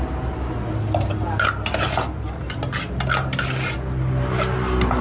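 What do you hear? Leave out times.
Kitchen utensils clinking and clattering against dishes and cookware.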